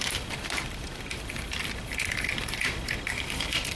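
Plastic clicks and clacks of a 3x3x1 floppy cube puzzle being turned in the hands: irregular, sharp, light clicks as the layers are flipped.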